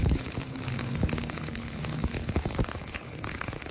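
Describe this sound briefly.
Flux-core wire-feed welding arc crackling and spitting steadily, with frequent sharp snaps, as a fill or cap bead is laid on a bevelled pipe joint.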